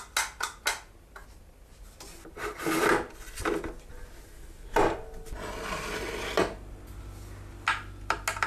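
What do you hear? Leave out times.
Handling of a small bandsaw's metal fence and fittings: scattered clicks, knocks and short scrapes of metal sliding and rubbing.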